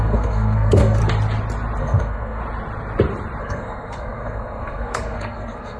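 A few short taps and knocks of a kitten's body and paws against a wooden floor as it twists and rolls about in a harness, the loudest about a second in, with a faint low hum in the first second or so.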